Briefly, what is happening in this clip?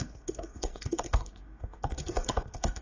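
Typing on a computer keyboard.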